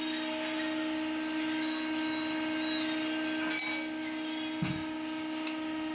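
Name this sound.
molding press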